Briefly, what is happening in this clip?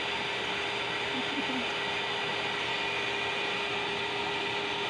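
Vacuum cleaner running steadily: a constant motor drone with a steady whine held at one pitch.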